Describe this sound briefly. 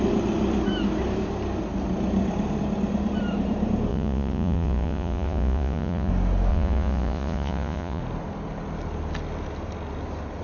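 Helicopter flying past, its rotors giving a steady pulsing throb.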